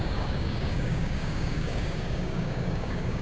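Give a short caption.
Steady, even hiss of hospital-room background noise, with a faint thin steady tone running through it.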